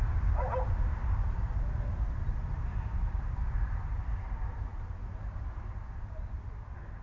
berth of marina restaurant, sheep vs. road drone
the city, the country & me: july 31, 2015
Workum, Netherlands